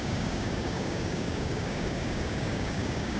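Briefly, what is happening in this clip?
Swollen, muddy river rushing over a waterfall and rapids: a steady, loud rush of whitewater.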